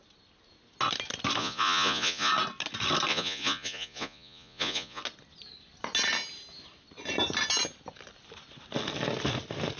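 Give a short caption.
Metal cookware clanking and knocking: a heavy metal lid and a large pot handled and the lid lifted off.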